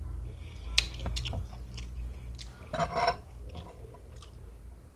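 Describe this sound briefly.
Close-up eating sounds of Khmer rice noodle soup (nom banh chok).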